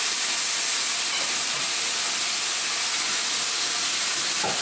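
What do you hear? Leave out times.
Beef pieces sizzling steadily as they brown in a frying pan, with a few sharp clicks and scrapes of a utensil stirring them.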